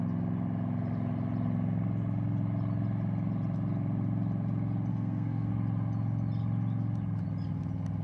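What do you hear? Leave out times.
Baja 240 speedboat's V8 engine running slow.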